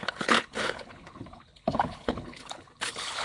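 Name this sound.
water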